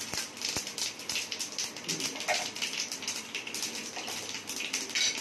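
Cumin seeds and asafoetida crackling in hot oil in a frying pan: the tempering stage, the oil hot enough for the seeds to splutter. It is a run of irregular small pops, with one louder pop about five seconds in.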